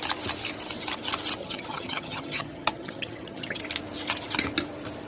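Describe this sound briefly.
A metal spoon stirring flour and water into a slurry in a glass bowl, with many quick clinks and scrapes against the glass, over a steady low hum.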